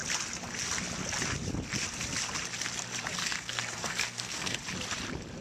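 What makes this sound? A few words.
boat wake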